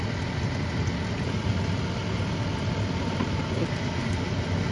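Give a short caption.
Steady low hum with an even hiss over it, while pork-stuffed bitter melon rings fry on low heat under a glass lid.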